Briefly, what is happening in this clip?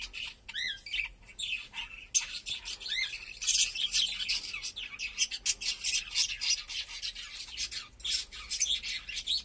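Cockatiels chirping and squawking, with bursts of rapid chatter.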